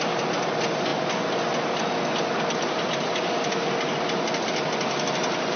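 Cable-making machinery in a factory running steadily: a mechanical drone with a steady hum and rapid, irregular clicking and rattling.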